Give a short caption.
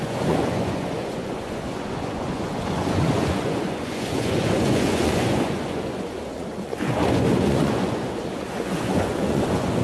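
Ocean surf breaking and washing up a sandy beach.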